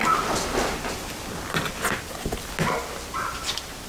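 Rubber padding being cut away from the edge of a fibreglass car seat shell with a hand tool: four sharp clicks and snips, the loudest about two and a half seconds in, over faint handling of the rubber and trim.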